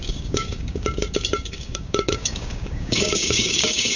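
Dried peas crackling and popping as they toast in a clay roasting pot, with a wooden stick stirring and knocking against them: many sharp clicks in quick succession, some with a brief ring. About three seconds in this gives way abruptly to a steady hiss.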